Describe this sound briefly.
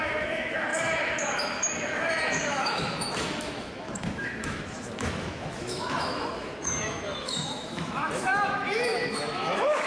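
Basketball game sounds in a school gym: a ball dribbled on the hardwood floor, short sneaker squeaks, and spectators' and players' voices echoing in the hall throughout.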